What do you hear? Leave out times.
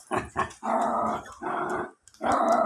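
Jack Russell terrier puppy growling in a long run of short, throaty bursts.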